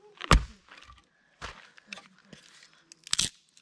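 Split firewood being broken into kindling: one sharp crack about half a second in, then smaller cracks and crunches.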